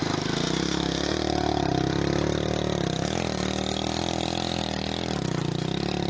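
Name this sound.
cart engine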